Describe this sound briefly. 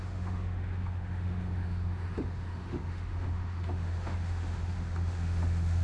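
A small motor hums steadily and low.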